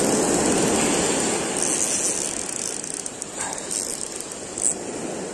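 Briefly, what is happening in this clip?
Ocean surf.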